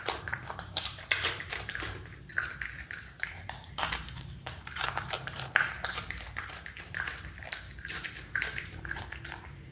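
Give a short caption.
Himalayan marmot gnawing a raw carrot: repeated irregular crunching bites and chewing.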